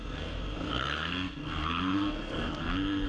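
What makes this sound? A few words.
dirt bike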